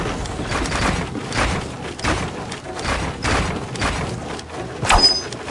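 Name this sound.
clicks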